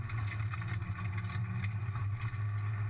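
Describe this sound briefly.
Rally car engine heard from inside the cabin at speed on a gravel stage, its pitch rising and falling as the driver works the throttle and gears, over a steady low drone and constant road and gravel noise.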